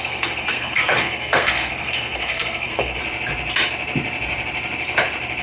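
Kitchen utensils clinking: a few sharp metal taps, like a spoon or ladle against a pot, over a steady high hiss. The loudest clink comes about three and a half seconds in.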